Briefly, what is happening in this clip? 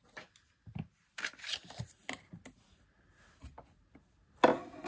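Hands handling paper and vellum sheets on a die-cutting machine's plates: intermittent rustling and sliding of paper with scattered small clicks and taps.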